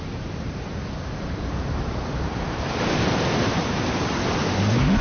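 Rushing, surf-like noise that swells louder and brighter about halfway through, with a short rising sweep near the end.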